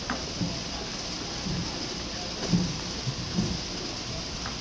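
Steady rushing noise, with soft, irregular low thumps as a gymnast's hands land on a pommel horse during a routine.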